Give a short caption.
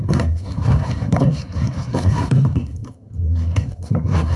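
Cleaver chopping raw chicken on a wooden cutting board: a run of uneven knocks as the blade goes through the meat into the board.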